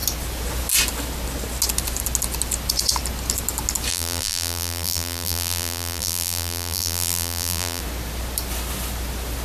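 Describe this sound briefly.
Computer keyboard typing and mouse clicking in scattered short runs, over a faint steady low hum.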